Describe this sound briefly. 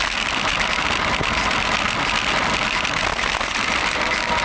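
Steady rushing noise of a bicycle ride: wind on the microphone over a low rumble of tyres on smooth asphalt, with a few faint clicks.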